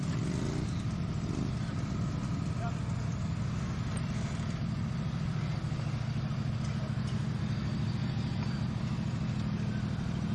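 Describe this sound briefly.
Small engines of modified lawn tractors running steadily at close range.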